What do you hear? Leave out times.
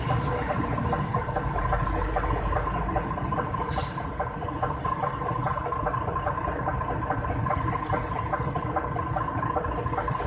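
DAF truck's diesel engine idling steadily, heard from inside the cab. Other traffic passes outside.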